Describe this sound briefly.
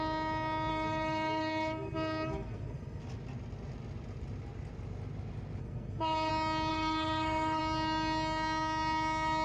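YDM4 metre-gauge diesel locomotive sounding its horn as it approaches.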